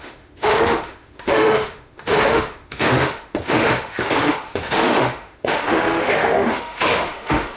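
Immersion (stick) blender pulsed in short bursts, a quick burst every half second or so, with one longer run about three-quarters of the way through, chopping onions, garlic, peppers and olives in a stainless steel bowl. The ingredients are being minced down into a sofrito base.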